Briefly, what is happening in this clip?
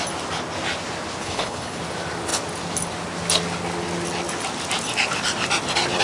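Small white terriers playing chase.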